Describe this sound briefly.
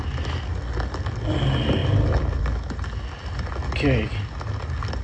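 Steady patter of rain on a street, played from a livestream, with short bursts of voices now and then.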